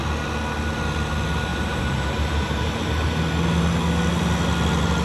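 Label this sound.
tractor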